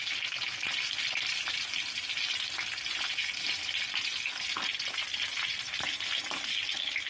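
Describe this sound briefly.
Milkfish frying in hot oil in a steel wok: a steady sizzle with frequent sharp crackles and pops, the popping of moisture still cooking out of the fish before it dries and crisps.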